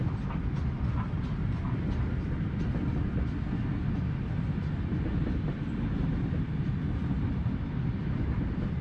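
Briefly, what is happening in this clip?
Steam locomotive D3 639 working a passenger train with regular sharp exhaust beats as it approaches.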